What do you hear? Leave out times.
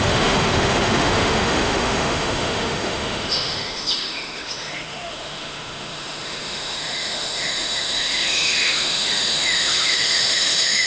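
Outdoor nature ambience.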